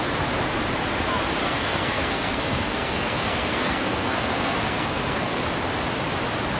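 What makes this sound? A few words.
ambient noise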